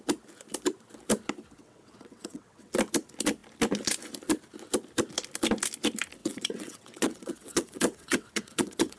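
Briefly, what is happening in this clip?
A large batch of mixed slime being kneaded, folded and pressed by hands, giving rapid crisp popping and clicking as trapped air pockets are squeezed out.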